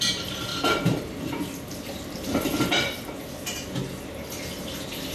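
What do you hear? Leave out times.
Dishes and utensils clattering as they are handled.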